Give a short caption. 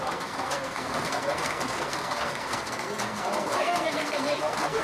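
Open-air ambience of indistinct voices and general noise, with a pigeon cooing.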